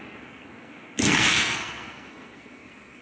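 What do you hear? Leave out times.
Aerial fireworks shells bursting.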